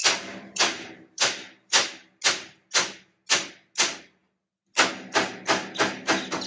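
Hammer tapping on metal at a stuck refrigeration compressor to jar it loose from its mount: about eight blows roughly half a second apart, a short pause about four seconds in, then a quicker run of blows, each with a brief metallic ring.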